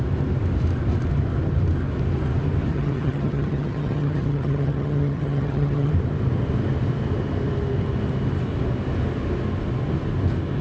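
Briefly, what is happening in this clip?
KTM-31 (71-631) tram running along its track, heard from inside the cab: a steady rumble of wheels on rails and running gear.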